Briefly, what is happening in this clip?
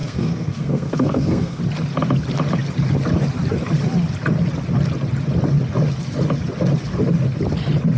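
Water rushing and splashing along the hull of a small sailing dinghy moving through choppy water, in uneven surges, with wind buffeting the microphone.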